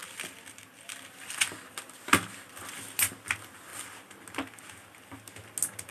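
Faceted beads clicking against each other as beadwork is handled and stitched together, a scatter of faint irregular ticks with the sharpest about two and a half seconds in.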